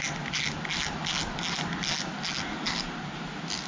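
Spinning reel's front drag (clutch) knob being screwed back on by hand: a run of short scratchy clicks, about three a second.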